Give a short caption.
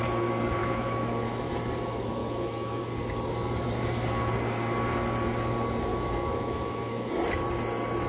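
1986 Kirby Heritage II upright vacuum cleaner running steadily, a constant high whine over a low hum, with the gritty motor noise that collectors call 'crunch'.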